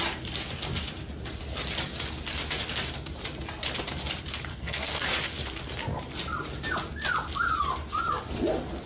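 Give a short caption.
Bullmastiff puppies at rough play: scuffling, clicking and scrabbling of paws and toys on a hard floor.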